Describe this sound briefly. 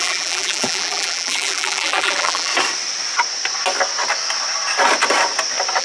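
Bamboo poles clicking, knocking and rattling as thin split-bamboo strips are threaded between them and pulled tight to lash a bamboo floor, in irregular clusters of taps and scrapes. Behind it, insects drone steadily at a high pitch.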